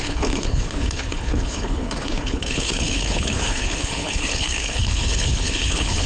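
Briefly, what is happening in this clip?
Trek Fuel EX mountain bike riding dirt single track: the rear hub's freewheel ratchet buzzes in stretches while coasting, over a low rumble of tyres and wind.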